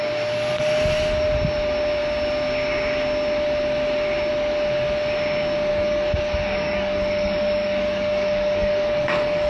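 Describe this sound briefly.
LG canister vacuum cleaner running steadily with a constant high whine, its floor brush being drawn over a cat's fur. A few brief knocks along the way.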